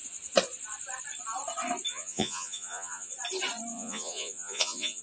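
A steel spoon stirring and scraping in a metal wok, with three sharp clinks at about a half, two and a half and four and a half seconds in. Faint talk runs underneath.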